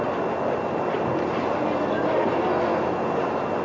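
Steady background noise of a large hall with faint, indistinct voices under it, and no clear speech or distinct events.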